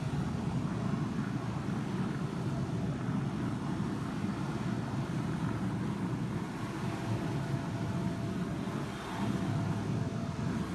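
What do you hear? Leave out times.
Hydraulic high-speed mixer running, its shaft churning liquid in a steel tank: a loud, steady mechanical noise with a faint steady whine.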